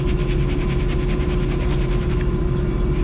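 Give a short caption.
Graphite lead scratching and rubbing on sketchbook paper in patches of short shading strokes, over a steady background hum.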